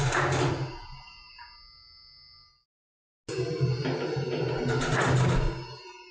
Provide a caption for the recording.
Elevator Sounds - Elevator Stopping
Sound of elevator stopping
Stop, Elevator, Whirring, clicking, Stopping